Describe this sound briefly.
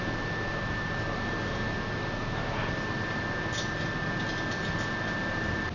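Steady factory machinery and ventilation noise.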